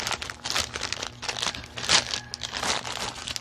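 Clear plastic packaging crinkling and rustling as a new wallet is unwrapped by hand: irregular crackles, with a louder rustle about two seconds in.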